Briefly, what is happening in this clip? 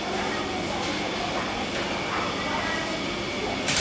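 Busy supermarket interior ambience: indistinct voices of shoppers over a steady background drone.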